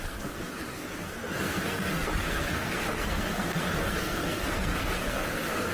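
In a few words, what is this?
stream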